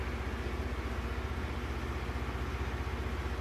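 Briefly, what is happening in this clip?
Farm tractor's diesel engine running steadily at a constant working speed, heard from the driver's seat while it drives a rotary tedder through hay.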